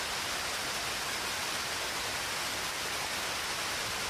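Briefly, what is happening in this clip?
Steady, even hiss of noise with no drumbeats in it, slowly getting quieter.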